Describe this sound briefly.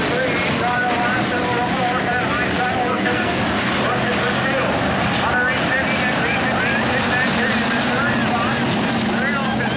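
A field of dirt-track hobby stock cars racing, their engines running together in a steady, continuous drone that rises and falls as the pack passes.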